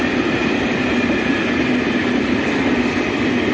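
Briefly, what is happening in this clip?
Freight train of hopper wagons rolling past: steady rumble and clatter of wheels on the rails.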